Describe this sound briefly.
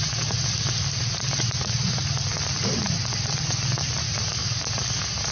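Forest ambience: a steady high-pitched hiss with many scattered crackling clicks and a low hum underneath.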